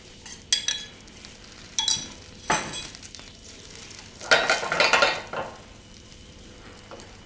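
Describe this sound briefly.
Garlic and chopped shallots frying in olive oil in a frying pan.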